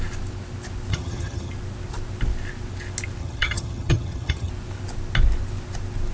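Clear slime mixed with crushed eyeshadow being kneaded and squeezed by hand in a glass dish: irregular small clicks and pops as it is pressed and pulled, with a few soft thuds.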